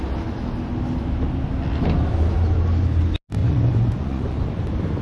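Street traffic noise with a motor vehicle engine running nearby, a steady low rumble. The sound drops out for a moment about three seconds in.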